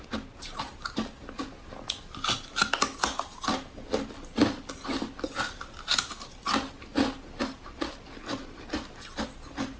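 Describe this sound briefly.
Biting and chewing sticks of porous pink carbonated ice.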